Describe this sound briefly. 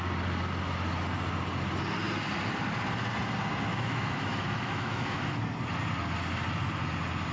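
Claas Axion 850 tractor's six-cylinder diesel engine running as the tractor drives across a field, its note rising and falling a few times, with a thin high whine riding above it.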